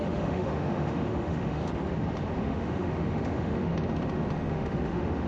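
Steady road noise of a vehicle driving along a wet highway, its tyres hissing on the wet pavement, with a few faint ticks.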